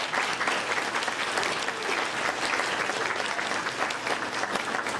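Audience applauding: many hands clapping in a dense, steady stream of claps.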